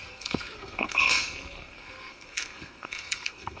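A handful of sharp clicks and knocks, scattered through a mostly quiet stretch, from a climber's safety gear and footing on a high ropes course. There is a short breathy rustle about a second in.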